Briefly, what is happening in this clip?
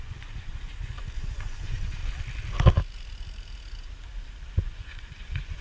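Mountain bike rolling along a rough paved road, heard as a steady low rumble of wind buffeting and road vibration on the camera's microphone.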